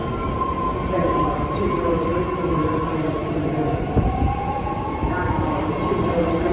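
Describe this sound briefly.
A BART Fleet of the Future train pulling into an underground station, growing louder as it comes alongside the platform and slows. Its wheels rumble on the rails under a steady high tone and an electric motor whine that glides in pitch as it brakes.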